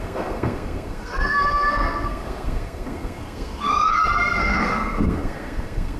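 A toddler's high-pitched squealing calls: two drawn-out, level-pitched squeals, one about one and a half seconds in and a louder one about four seconds in.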